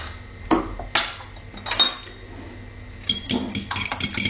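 Four separate sharp, ringing clinks of glassware and cutlery, then from a little past three seconds a fork beating raw eggs in a glass bowl: a quick run of clicks against the glass.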